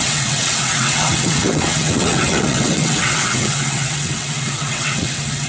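Airbus A320-232's IAE V2500 jet engines running at low thrust as the airliner rolls out slowly after landing: a steady low hum with a faint steady tone, slowly fading as it moves away.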